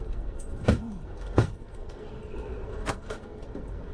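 Sleeper-car seat cushions and berth fittings being handled while a train car is under way: a handful of sharp clicks and knocks, the loudest in the first two seconds, over the car's steady rumble and hum.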